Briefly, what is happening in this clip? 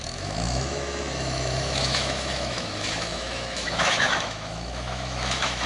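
Skid steer engine running under load, its pitch rising and falling, while wooden house framing cracks, splinters and crashes down under the machine in many sharp, irregular breaks.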